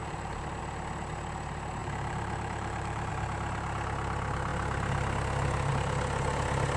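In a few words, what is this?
tractor engine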